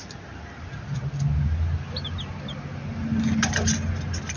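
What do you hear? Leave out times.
Near quiet.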